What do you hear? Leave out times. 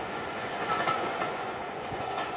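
Steam tank locomotive hauling carriages approaches and passes.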